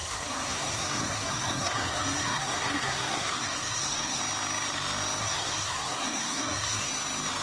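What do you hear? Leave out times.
Cordless drill with a Forstner bit boring holes through a plywood shelf.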